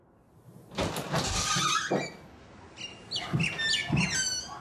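A glass-paned door being opened and a person stepping in: a rush of door noise about a second in, then a quick run of short, high squeaks over a few thuds of footsteps.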